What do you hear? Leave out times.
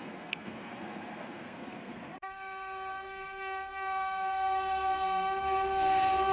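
Express passenger train passing at speed.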